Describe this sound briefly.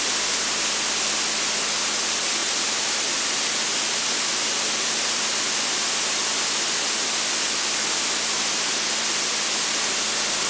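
Steady hiss of cockpit noise heard through the aircraft intercom feed during a landing and rollout.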